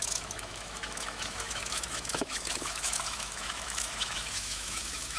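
Beaten eggs sizzling in a hot frying pan of oil and garlic, a dense steady crackle, as they are stirred with a wire whisk.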